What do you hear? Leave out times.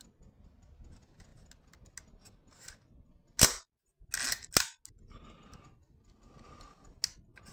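Sharp metallic clicks from a FED-2 rangefinder camera's mechanism and body parts as it is handled, coming at irregular intervals, some in quick pairs, with softer rattling in between.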